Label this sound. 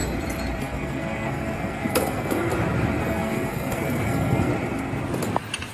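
factory machinery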